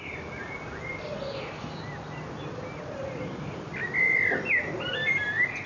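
Songbirds chirping and singing in short whistled phrases over steady low background noise, the calls growing louder and more frequent in the last two seconds.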